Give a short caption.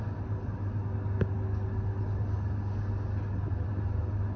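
Fujitec ZEXIA traction lift car travelling in its shaft at 60 m/min, heard from inside the car: a steady low hum and rumble with faint steady tones, and a couple of small clicks.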